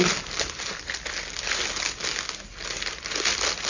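Plastic courier mailer bag crinkling and rustling in the hands as it is pulled open, soft and irregular.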